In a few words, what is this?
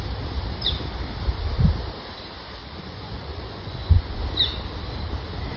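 bird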